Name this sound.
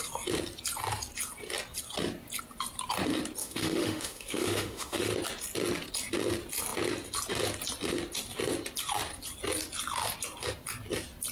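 ice chewing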